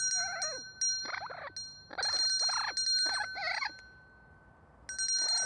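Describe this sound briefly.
A small brass hand bell rung in quick shakes in two spells, its steady ring held between strikes, while a blue-fronted Amazon parrot gives short squawking calls between and over the ringing.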